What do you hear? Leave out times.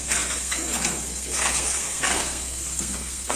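Steady sizzling with frequent crackles of food cooking on a gas stove: small pieces of beef steak frying in hot oil in a pot, with tomatoes, onion and garlic roasting on a comal.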